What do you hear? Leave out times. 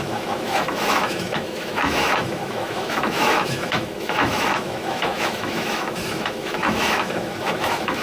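Sewer inspection camera's push cable being pulled back out of the drain line: continuous irregular rubbing and scraping with frequent short clicks and knocks.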